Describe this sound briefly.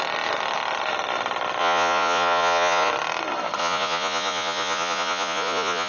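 Small two-stroke petrol engine of a model boat, fitted with a chrome tuned exhaust pipe, running steadily.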